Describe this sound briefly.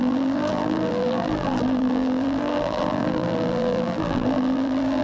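Porsche 911 SC Rally Special's air-cooled flat-six engine heard from inside the cabin as the car is driven hard, its revs climbing and dropping again and again through gear changes and corners.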